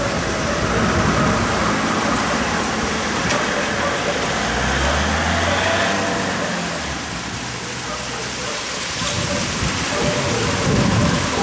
Autumn Bakio
Warm south wind in the trees and leaves running through the streets